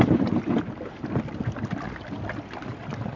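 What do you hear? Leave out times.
Handling noises from an inflatable dinghy tied alongside.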